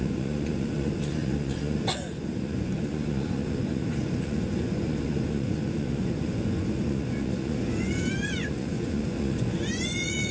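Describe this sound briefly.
Steady engine noise inside the cabin of a Boeing 737-800 taxiing, its CFM56-7B jet engines at low taxi power.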